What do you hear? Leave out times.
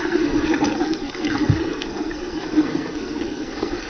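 Muffled underwater water noise picked up by a camera filming beneath the surface.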